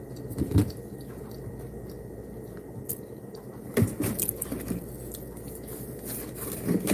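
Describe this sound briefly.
Close-up sounds of a person eating: chewing and other mouth sounds, with scattered clicks and taps from handling food and black plastic cutlery.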